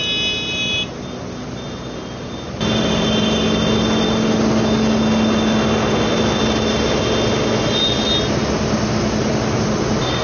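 Vehicle horns held in long steady blasts over a rumble of engines. The sound drops away abruptly about a second in and comes back louder just before three seconds, with one low horn tone held from then on.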